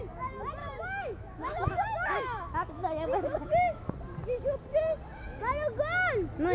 Parc de Belleville, Rue des Couronnes, Paris, France - Parc de Belleville
recorded w/ Zoom H4n